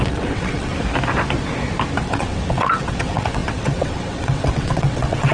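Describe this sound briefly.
Typing: a run of irregular, quick key clicks.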